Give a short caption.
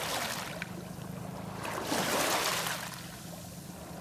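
Small waves washing up over a pebble beach, three washes.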